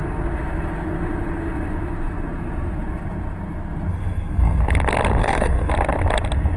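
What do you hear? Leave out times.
In-cabin sound of a 2011 Subaru WRX's turbocharged 2.5-litre flat-four (EJ255) under way at track speed, a steady engine drone with road and tyre noise.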